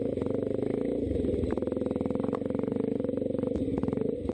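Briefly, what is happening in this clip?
Single-cylinder four-stroke dirt bike engine running under way on a rough trail.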